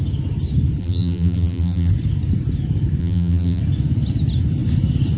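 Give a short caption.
Wind buffeting the microphone in a low, uneven rumble.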